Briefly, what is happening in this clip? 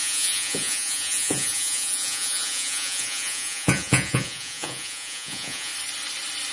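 Beef cubes frying with onion, garlic and chili in a nonstick pan, giving a steady sizzle. A silicone spatula stirs them.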